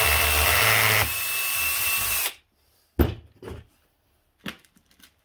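Ryobi One+ 18 V cordless drill running for about three seconds as it bores a hole through a tennis ball, a steady motor whine that eases slightly partway through and then stops. A few sharp knocks follow as the drill and ball are handled on the table.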